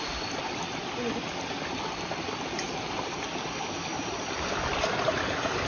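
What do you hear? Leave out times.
Running water, a steady rushing trickle.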